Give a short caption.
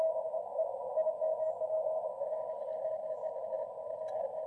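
Weak Morse code signal, an on-off keyed tone, received on the 20-metre band through an mcHF transceiver's narrow CW filter and heard under a steady hiss of band noise. The signals are really weak in poor band conditions.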